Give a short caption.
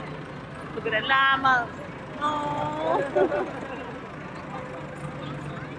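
Outdoor crowd sound over a steady low engine-like hum.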